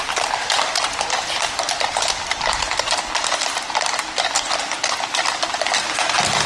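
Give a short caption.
Many horses' hooves clip-clopping in a dense, rapid clatter from a horse-drawn state carriage and its mounted escort.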